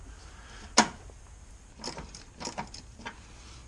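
A few scattered metallic clicks and taps of a socket wrench and extension being handled and fitted onto a bolt, the sharpest about a second in.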